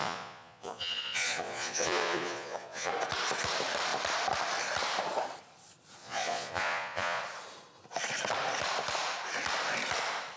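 Mallet hitting a tapping block hard and repeatedly, in quick runs of sharp knocks with short pauses, to drive a long, wide drop-and-lock luxury vinyl plank into its joint.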